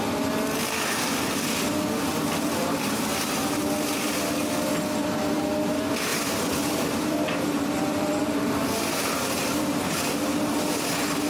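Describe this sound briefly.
An engine running steadily at a constant speed, with a few sharp knocks or cracks over it.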